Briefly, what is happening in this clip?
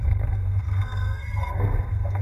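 Sportfishing boat's engine running with a steady low drone.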